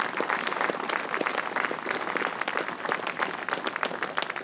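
Crowd applauding: many hands clapping in a dense patter that begins to thin out near the end.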